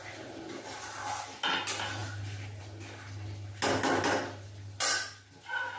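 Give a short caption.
Metal spatula scraping and clanking against a metal kadhai while stirring.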